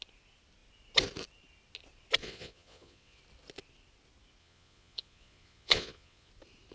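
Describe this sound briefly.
Ferro rod scraped with the spine of a knife to throw sparks onto birch bark for lighting a fire.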